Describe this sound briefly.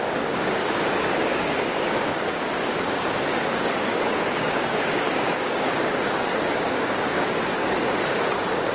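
A river rushing and cascading over granite ledges in small waterfalls and chutes: a steady, unbroken rush of water.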